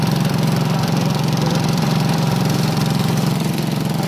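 Economy Power King 1314 garden tractor's engine running steadily while the tractor pushes snow with its front plow.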